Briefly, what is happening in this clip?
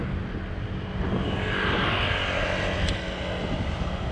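City road traffic heard from a moving bicycle: a steady low rumble of engines and road noise.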